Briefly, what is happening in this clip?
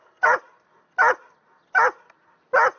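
Crow cawing.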